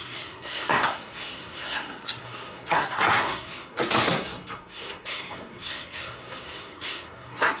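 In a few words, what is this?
dishes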